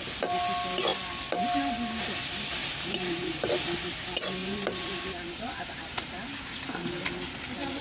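Metal spatula stirring pond oysters frying in a metal wok: a steady sizzle, with the blade knocking against the pan about eight times, several knocks leaving a short metallic ring. The sizzle grows fainter after about five seconds.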